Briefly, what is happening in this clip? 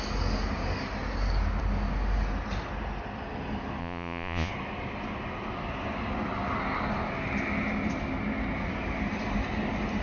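Diesel truck engine idling with a steady low rumble.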